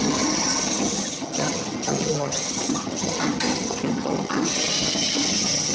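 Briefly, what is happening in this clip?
Small two-wheeled robot's drive servo motors whirring as it spins and shuffles about on a concrete floor.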